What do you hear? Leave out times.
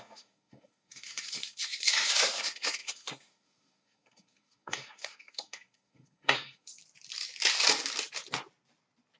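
Hockey card packs being torn open and their wrappers crinkled, with cards shuffled and packs handled: a busy run of short rustles and clicks.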